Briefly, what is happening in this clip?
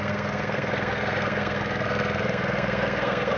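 Boat engine running steadily at a constant speed, with a fast, even knocking beat.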